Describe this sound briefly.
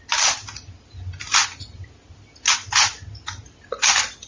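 Windmill cube, a plastic shape-mod of the 3x3 twisty puzzle, being turned by hand.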